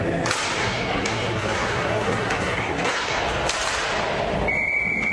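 Hockey play on a rink: a steady rumble of skates with several sharp knocks of sticks and puck. A high, steady whistle sounds near the end.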